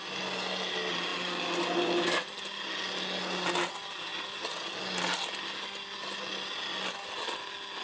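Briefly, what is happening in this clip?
Handheld immersion blender running in a pot of soft, cooked-down tomatoes, puréeing them into sauce.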